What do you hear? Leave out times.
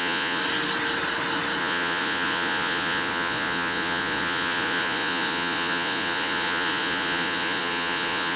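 Steady machine hiss with a constant tone, like a small fan or blower running.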